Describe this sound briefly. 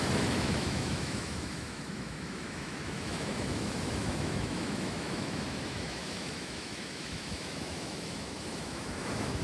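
Ocean surf on a sandy beach.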